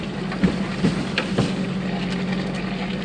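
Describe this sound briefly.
Off-road 4x4's engine running steadily, heard from inside the cabin, with a few sharp knocks from the vehicle jolting over bumps.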